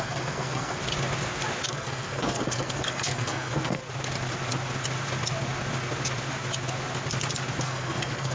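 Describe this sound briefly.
Scattered metallic clicks and clinks of parts and tools being handled, over a steady low hum.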